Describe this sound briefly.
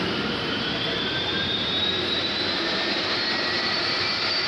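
Airbus A320's twin CFM56 turbofan engines spooling up to takeoff thrust.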